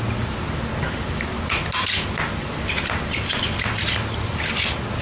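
Small metal parts of a Tippmann TiPX paintball pistol clicking and tapping in the hands as the hammer, valve and spring are fitted into the metal chamber sleeve. The light clicks come in an irregular run starting a little under two seconds in.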